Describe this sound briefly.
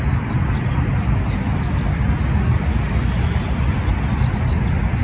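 Steady low outdoor rumble with many faint, short, high bird chirps scattered through it.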